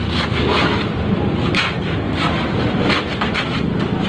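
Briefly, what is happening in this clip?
Steel shovel scraping and chopping into a pile of sand mix in repeated strokes, with sharp scrapes and knocks, over a steady low rumble.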